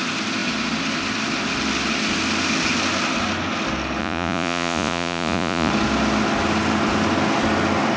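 Farm tractor engine running steadily while pulling a hay mower through a field, a constant mechanical drone with a rumbling low end.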